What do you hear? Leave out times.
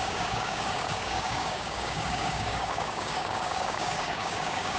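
Car engine and road noise heard inside the cabin of a car moving slowly in town traffic.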